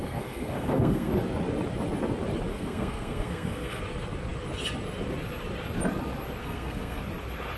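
Diesel engines of a Sumitomo 490 excavator and a crawler loader working, a steady low rumble that surges louder about a second in and again, less strongly, about six seconds in.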